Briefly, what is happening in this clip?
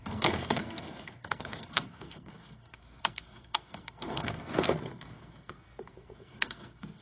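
A utility knife cutting through a vinyl siding outside corner piece: irregular sharp clicks and ticks from the blade and the stiff vinyl, with a few longer scraping cut strokes.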